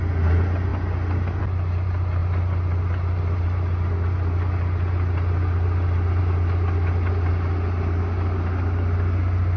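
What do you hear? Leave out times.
Komatsu D31A bulldozer's diesel engine running steadily with a low, even drone.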